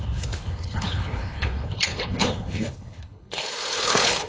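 Hand tools working on a Jeep track bar bolt: scattered sharp metallic clicks, two loud ones about two seconds in, then a hiss lasting about a second near the end.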